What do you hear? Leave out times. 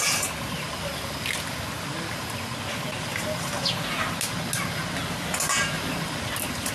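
Eggs knocked against the rim of an aluminium wok and cracked open, a scattering of sharp clicks and knocks.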